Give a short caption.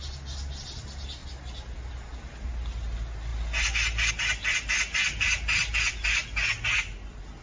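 Assorted wild songbirds calling in woodland.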